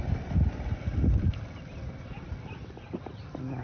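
Low, irregular rumbling bursts on the phone's microphone through the first second and a half, then faint outdoor background, with a man's voice starting near the end.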